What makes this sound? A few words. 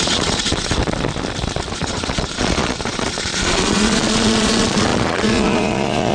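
model aircraft engine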